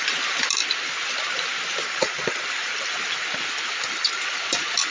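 Steady rush of a river flowing over stones, with a few sharp clicks and taps scattered through it, the loudest near the start.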